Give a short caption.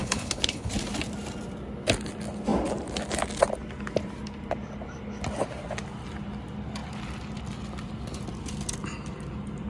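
A bundle of enamelled copper magnet wire being handled.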